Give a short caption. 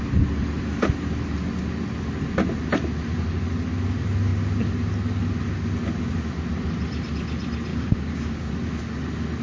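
A mass of honeybees buzzing as they are shaken out of a wooden package into a hive: a steady low hum.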